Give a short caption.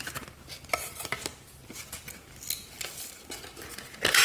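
Plastic toy containers being handled and snapped open.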